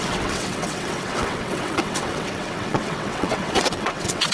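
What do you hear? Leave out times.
Kitchen things being handled and set down on a wooden counter: scattered knocks and clinks from a stainless steel bowl, a drink can and a glass, over a steady background hiss.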